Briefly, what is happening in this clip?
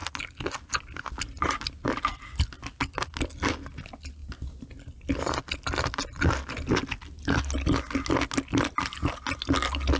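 Close-miked chewing of raw sea cucumber with its roe and innards: many quick, wet clicking mouth sounds.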